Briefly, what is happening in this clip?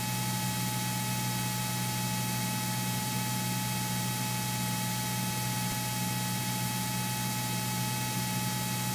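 Steady in-flight cabin noise of a Cirrus SR22 piston single: an even drone and hiss with a constant high whine.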